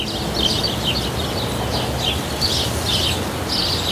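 Small birds chirping repeatedly over a steady low rumble of outdoor background noise.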